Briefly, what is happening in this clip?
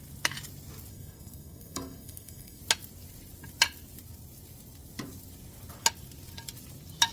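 Lobster tails sizzling on a hot grill grate, with sharp clicks and clinks of metal tongs against the grate as the tails are set down and moved.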